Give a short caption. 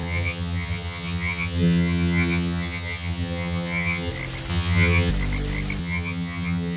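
Frogs croaking.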